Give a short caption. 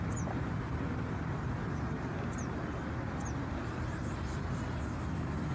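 Radio-controlled model airplane flying overhead.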